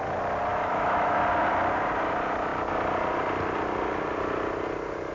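Hanomag R12 tractor engine running steadily as the tractor drives across a field, swelling at first and then slowly fading.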